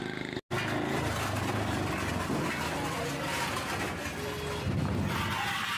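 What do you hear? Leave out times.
Street noise: motor traffic running steadily, with indistinct voices.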